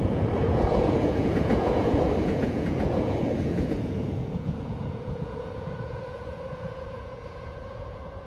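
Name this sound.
diesel locomotive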